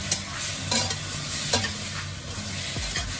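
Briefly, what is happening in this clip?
Food stir-frying in a pan with a steady sizzle while a spatula stirs it, knocking and scraping against the pan in irregular sharp clicks.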